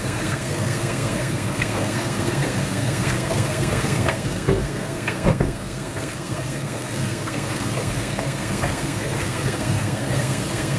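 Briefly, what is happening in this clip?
Kitchen tap water running into a plastic container and over cookware being washed, with a few short clanks of pans. A steady low hum lies underneath.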